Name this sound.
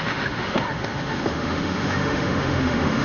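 door handle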